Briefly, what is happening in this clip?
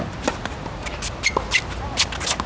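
Tennis balls struck by racquets and bouncing on a hard court: a string of sharp pops at irregular intervals.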